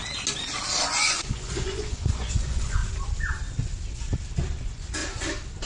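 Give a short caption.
A metal spatula clicks against an iron kadai of spinach and small-fish curry, with fowl giving short high calls in the background.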